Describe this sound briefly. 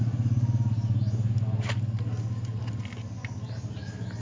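A motor vehicle passing by.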